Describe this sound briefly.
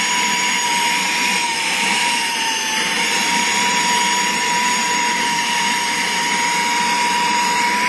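Saker 3-in-1 cordless mini handheld vacuum with a brushless motor, running with a steady high whine and a rush of air as it sucks debris from the seat crevices of an upholstered recliner. The whine dips in pitch briefly a few times and comes back up.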